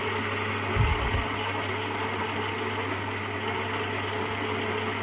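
Philips EP1220 espresso machine's built-in ceramic grinder grinding coffee beans for an espresso: a steady grinding whir over a low hum, with a few dull low knocks about half a second in.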